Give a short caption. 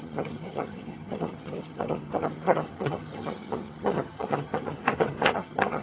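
Clear plastic sheeting being handled and shaken out, crinkling and rustling irregularly.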